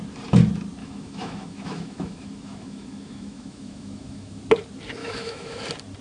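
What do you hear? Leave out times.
Handling noise as a camera is carried and set down on a worktop.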